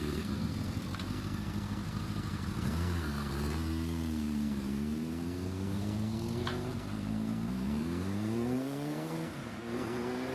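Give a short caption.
A 400cc inline-four motorcycle with a WR'S aftermarket exhaust is revved several times at standstill, the pitch rising and falling with each blip.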